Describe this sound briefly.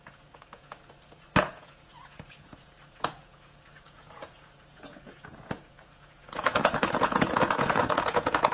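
Cooked, sauced chicken wings shaken inside a closed plastic food container.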